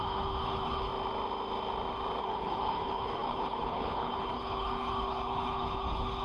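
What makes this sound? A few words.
RC helicopter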